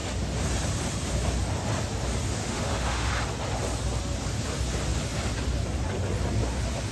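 Pressure washer jet spraying a dirt bike: a steady hiss of water striking the bike, over a constant low rumble.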